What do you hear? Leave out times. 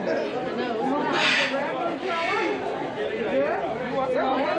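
Several people talking over one another in steady chatter, with no single clear voice.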